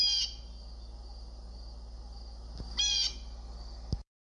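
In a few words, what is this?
blue jay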